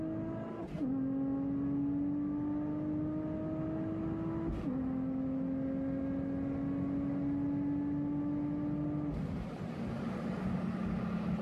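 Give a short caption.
Nissan 350Z's 3.5-litre VQ35 V6 heard from inside the cabin under hard acceleration: the engine note climbs steadily in each gear and drops sharply at each of several upshifts.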